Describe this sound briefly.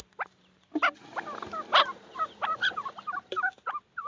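Chukar partridges calling.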